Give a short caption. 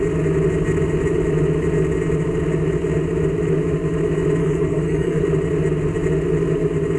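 A steady, unchanging mechanical hum.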